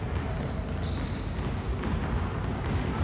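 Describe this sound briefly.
Many basketballs being dribbled at once on a gym floor, a dense, steady patter of bounces with short high squeaks mixed in.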